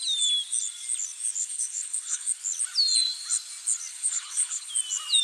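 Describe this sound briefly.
Outdoor nature ambience.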